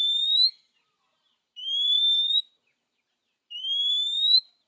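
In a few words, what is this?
magpie-robin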